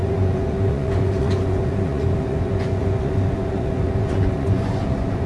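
Steady electrical hum inside a Shanghai Transrapid maglev car standing still at the station, with two steady tones over a low drone and a few faint ticks.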